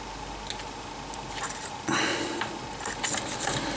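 Light clicks and taps of a screwdriver and soldering iron against a controller's circuit board while a stubborn MOSFET is rocked loose during desoldering, with a brief hiss about two seconds in and a few sharper clicks near the end.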